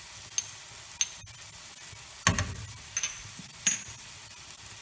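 Diced tomatoes and onions sizzling steadily in a stainless steel frying pan, with a few sharp metallic clinks and one louder knock about halfway through as spices are spooned in.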